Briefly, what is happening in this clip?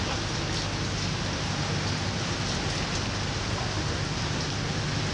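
Steady rain falling on a boat's covered deck and awning, with faint scattered drop ticks, over the low, even drone of the boat's engine.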